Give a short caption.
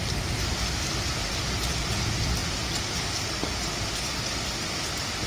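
Summer rain falling.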